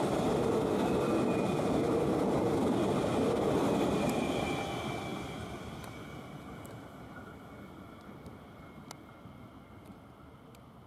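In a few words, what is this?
electric train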